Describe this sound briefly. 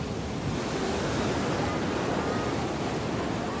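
Ocean surf breaking and washing over rocks: a steady rushing of waves.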